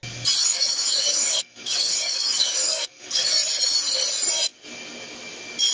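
A bench grinder's wheel grinding the edge of a steel mower blade to sharpen it: a loud, hissing grind that starts about a third of half a second in. It breaks off briefly three times, about a second and a half apart, and is quieter for about a second around four and a half seconds in.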